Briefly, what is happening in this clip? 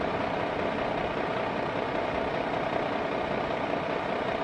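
Diesel engine of a heavy tandem-axle cargo truck running steadily, with a constant mid-pitched drone.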